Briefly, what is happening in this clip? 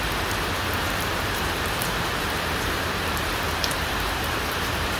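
Heavy downpour of rain on a wet paved driveway: a dense, steady hiss with scattered sharper drop ticks.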